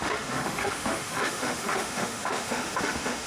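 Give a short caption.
Beyer-Garratt narrow-gauge steam locomotive No. 87 working past with a train.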